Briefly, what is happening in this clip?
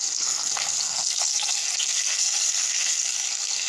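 Hot oil sizzling steadily in a kadhai as masala-stuffed small brinjals are laid into it over cumin, mustard seeds and curry leaves, with a few sharper crackles.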